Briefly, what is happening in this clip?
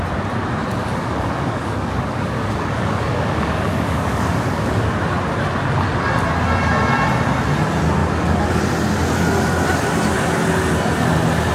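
City street traffic.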